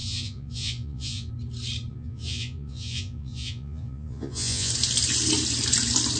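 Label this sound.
straight razor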